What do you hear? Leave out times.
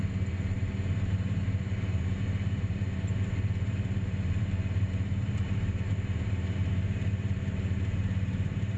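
Steady drone of a tractor engine under load pulling a John Deere pull-type combine, with the combine's pickup header and threshing machinery running as barley swath feeds in. The hum holds an even pitch throughout.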